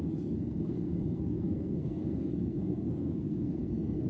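Steady low rumble inside the cabin of a Boeing 737-800 shortly after takeoff, from its CFM56-7B jet engines and the airflow over the fuselage.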